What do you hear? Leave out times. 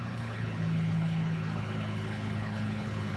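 Okuma 762S Big Bore CNC lathe running, a steady machine hum whose low tone shifts in pitch in steps.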